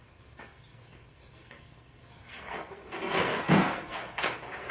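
Footsteps crunching on gravel, about two steps a second, starting a couple of seconds in and getting louder.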